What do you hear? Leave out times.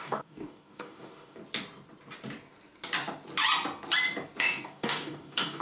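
Hand screwdriver turning out the screws that hold a Hotpoint washing machine's plastic water inlet valve.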